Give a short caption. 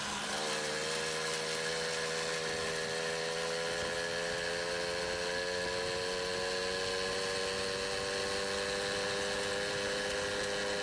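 Small motorbike engine running at high revs during a ride.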